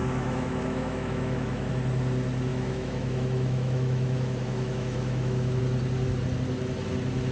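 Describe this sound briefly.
Lawn mower engine running steadily under load while cutting grass, its hum swelling and easing slightly as the mower moves.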